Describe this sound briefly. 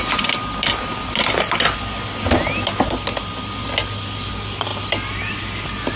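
About a dozen sharp, irregularly spaced clicks of a putter tapping and striking golf balls.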